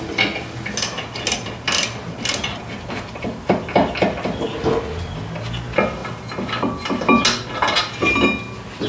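Wrench clinking and clicking on the 16 mm caliper carrier bolts at a BMW E36 325is brake hub as they are undone, in short irregular metal knocks, with a few brief squeaks near the end.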